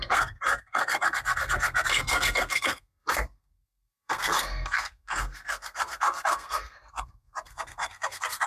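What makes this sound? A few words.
scraping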